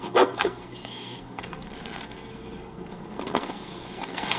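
Someone biting into and chewing a freshly baked cookie, with light crinkling and small clicks and a short sharp sound about half a second in.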